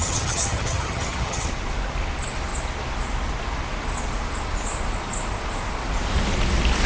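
A small bird's high, thin chirps repeating again and again, over the low steady background of the forest. Near the end, footsteps on the earthy trail grow louder.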